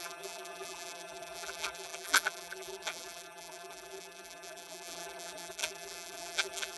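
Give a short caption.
Steady electrical hum with a few constant tones, overlaid by scattered light clicks and taps as hands handle a hard painted plastic part, masking tape and a hobby knife.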